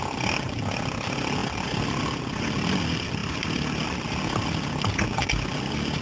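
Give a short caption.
Quad bike engine running at low revs with a low, steady rumble.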